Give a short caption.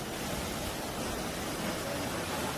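Sea waves washing over low coastal rocks, a steady rush of surf and foam without distinct crashes.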